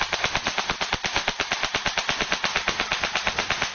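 M4-style rifle firing on full auto in one long unbroken burst, about a dozen shots a second, stopping just before the end.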